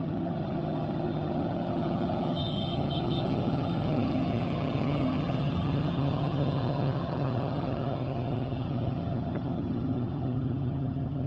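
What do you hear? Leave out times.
Heavy truck engine running steadily under load.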